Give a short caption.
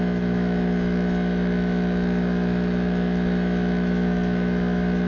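Steady low hum made of several unchanging tones.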